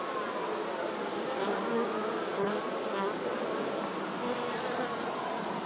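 Honeybees of a wild colony buzzing at the entrance to their nest in a hollow tree trunk: a steady hum, with single bees passing close and their pitch rising and falling. One short, sharp tap about two and a half seconds in.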